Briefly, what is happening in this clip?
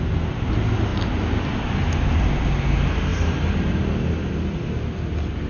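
Steady low rumble of background noise.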